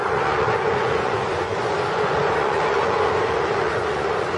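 Airbus A320neo's CFM LEAP-1A jet engines during the landing rollout: a steady loud rushing noise with a constant hum underneath.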